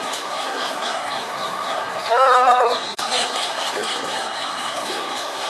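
Small songbirds calling all through, in quick, high, downward-sliding chirps. About two seconds in comes a louder, lower, drawn-out cry that dips in pitch at the end.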